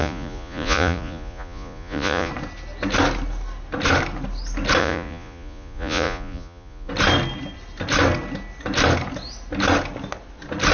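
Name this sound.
sewing machine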